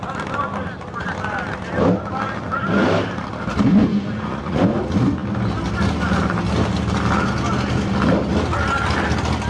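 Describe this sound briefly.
Two supercharged AA/gas drag cars idle loudly at the starting line.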